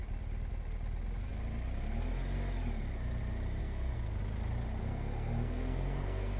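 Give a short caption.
Motorcycle engine and wind rumble heard from the rider's position while riding at town speed.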